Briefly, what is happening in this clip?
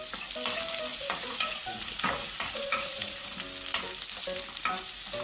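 Sliced garlic and green onion sizzling in hot oil in a nonstick wok. A wooden spatula stirs them, with frequent sharp clicks and taps against the pan.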